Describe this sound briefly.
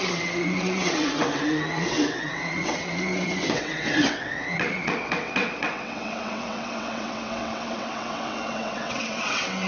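Electric juicer motor running as bitter melon is pushed into its spinning cutter, its whine dipping and recovering in pitch under the load.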